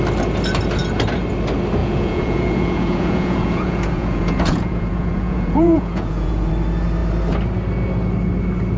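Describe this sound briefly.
Heavy truck engine idling steadily.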